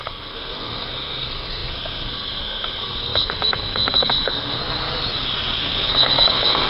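High-pitched whine of a JJRC H5P mini quadcopter's small coreless motors and propellers, wavering in pitch with the throttle and growing louder as it comes close. Two short runs of quick clicks sound in the middle and near the end.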